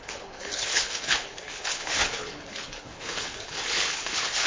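A stack of glossy Panini Prizm basketball cards being flipped through and handled: quick clicks and slides of card against card, with a longer rustle about three and a half seconds in.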